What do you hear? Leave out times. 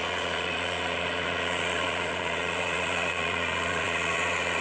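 Dressta TD-40E crawler bulldozer's diesel engine running hard as the dozer pushes a load of earth, with a steady high whine over the engine note. Late on.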